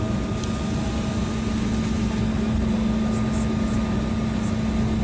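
Steady cabin drone inside an Embraer E190 taxiing, its engines and air conditioning running, with a steady low hum throughout.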